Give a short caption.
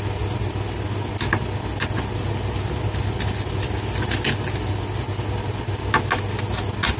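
Scattered light clicks and ticks of a small screwdriver turning out the screws in a plastic laptop base, with the occasional small screw being handled, over a steady low hum.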